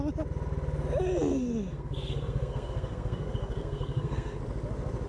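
Motorcycle engine running steadily while riding, a fast even low pulse throughout, with a short falling vocal exclamation about a second in.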